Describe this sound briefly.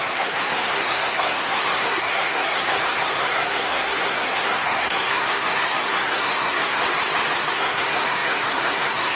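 Cambodian donut rings deep-frying in a wok of hot oil: a steady sizzling.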